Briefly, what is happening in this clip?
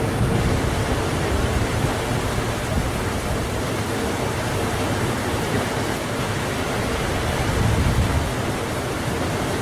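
Heavy rain falling steadily, a dense even hiss, with a faint steady hum underneath.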